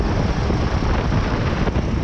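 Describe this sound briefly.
Racing kart's engine running hard at racing speed, heard steadily from an onboard camera on the kart, mixed with wind noise on the microphone.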